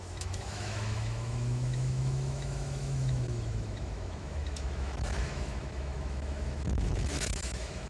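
Car engine and road noise heard from inside the cabin, a steady low rumble. The engine note rises as the car accelerates and eases off about three and a half seconds in. A short sharp noise comes near the end.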